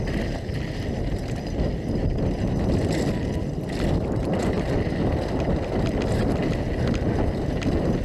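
Mountain bike riding fast down a dirt and gravel trail, heard from a helmet camera: a steady rush of wind on the microphone with the tyres rumbling over the dirt, and scattered clicks and rattles from gravel and the bike.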